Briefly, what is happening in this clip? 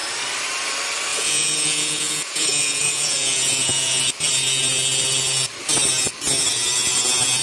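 Angle grinder with an abrasive disc grinding the edge bevel of a steel knife blank, throwing sparks.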